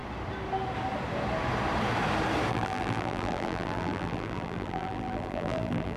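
Express freight train passing through a station at speed: a dense, steady rushing of wheels on rail as the locomotive and then a long string of container wagons go by. It is loudest about two to three seconds in, as the locomotive passes.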